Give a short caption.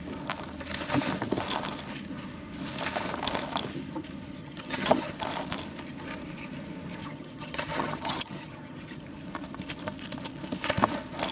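Dusty charcoal slabs crumbled and squeezed by hand over a plastic tub: irregular gritty crunching and crackling as crumbs and powder fall.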